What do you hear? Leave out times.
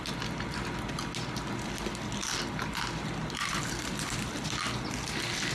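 Crisp skin of a deep-fried pork hock (lechon kawali) crackling as it is pulled apart by hand: scattered sharp cracks.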